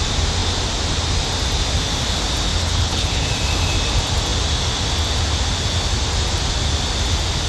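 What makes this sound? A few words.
insects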